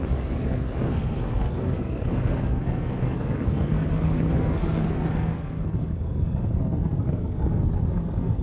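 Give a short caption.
Wind buffeting a GoPro mounted on an E-flite Valiant 1.3m electric RC plane, over the steady hum of its brushless motor and propeller, whose pitch shifts as the throttle changes.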